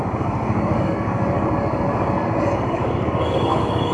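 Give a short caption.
Bajaj Avenger single-cylinder motorcycle engine running at low road speed, heard from the handlebar with wind and road noise.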